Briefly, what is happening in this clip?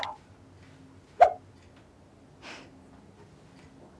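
Smartphone sounds during texting.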